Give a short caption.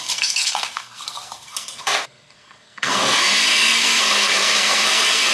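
Countertop blender with a glass jar blending a fruit smoothie with ice.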